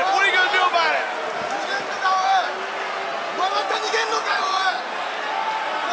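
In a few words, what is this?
shouting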